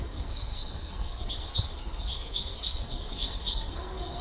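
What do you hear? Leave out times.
Small songbirds chirping and trilling continuously in woodland, faint and quick high notes.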